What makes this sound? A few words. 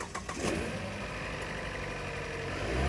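car engine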